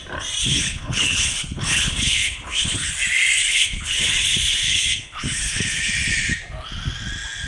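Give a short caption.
Piglet squealing loudly and almost without pause while held for an iron injection.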